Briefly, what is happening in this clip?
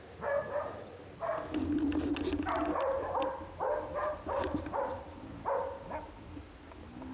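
Hunting dog barking, a string of short barks at uneven intervals.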